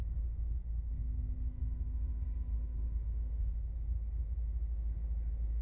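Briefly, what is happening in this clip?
Street ambience: a steady, loud low rumble of traffic.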